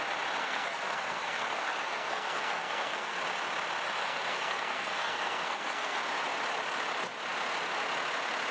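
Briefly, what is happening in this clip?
Diesel engine of a 2011 Ferrara rear-mount aerial ladder truck idling, a steady, even noise that does not change.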